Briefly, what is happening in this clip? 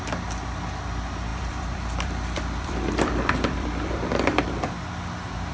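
A kitten batting a plastic ball around the track of a circular cardboard scratcher toy: light clicks and taps.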